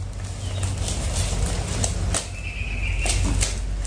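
Packing tape being cut and pulled off a cardboard tube, with a string of sharp rips and clicks and a short high squeal of tape peeling about three seconds in, over a steady low rumble.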